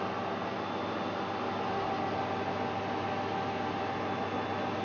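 Metal lathe running steadily just after start-up, a steady hum with several held tones. A bar turns against the brass pads of a travelling steady rest, with no cut yet being taken.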